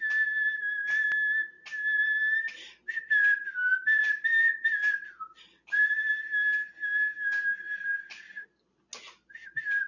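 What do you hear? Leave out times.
A woman whistling a tune through pursed lips, in several phrases held mostly around one high note with small dips, separated by short pauses.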